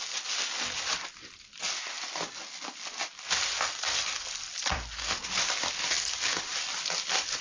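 Plastic bubble wrap crinkling and rustling as it is handled and unwrapped from a package, with a short pause about one and a half seconds in.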